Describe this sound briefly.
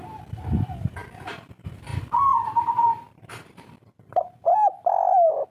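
Spotted dove (tekukur) cooing in about six phrases. Each phrase opens with a held note and runs into a quick string of short coos, with brief pauses between phrases.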